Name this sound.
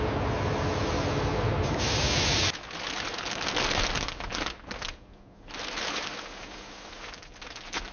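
plastic film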